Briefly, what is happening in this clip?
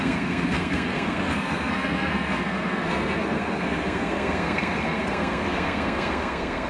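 Freight train of tarpaulin-hooded wagons passing at speed: a steady, loud noise of steel wheels running on the rails.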